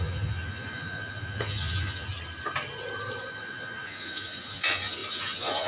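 Hot oil sizzling in a kadai as spices are tempered and stirred with a metal spatula, swelling near the end, with one sharp metal clink about four and a half seconds in.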